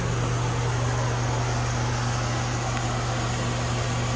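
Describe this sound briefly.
Bathroom exhaust fan running: a steady low electric hum under an even airy hiss.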